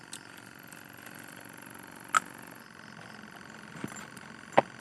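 A steady hum from the small air pump ("blower") that keeps the live fishing bait alive, with a few sharp clicks and clinks as small fishing tackle is handled, two of them louder, about two and a half and about five seconds in.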